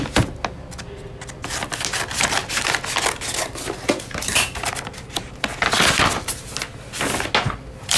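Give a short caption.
Paper bid documents being handled: rustling and crinkling in irregular bursts.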